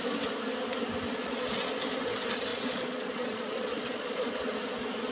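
A colony of dwarf honeybees buzzing steadily around their exposed comb, a continuous even hum of many wings.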